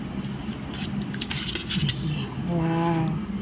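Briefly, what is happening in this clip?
A low steady hum.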